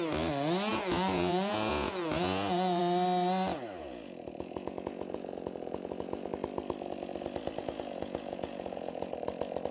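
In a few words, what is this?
chainsaw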